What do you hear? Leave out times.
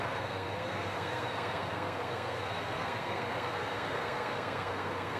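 Diesel-electric freight locomotives running steadily while standing with their train, their engines and compressors pumping up the train's air brakes before departure.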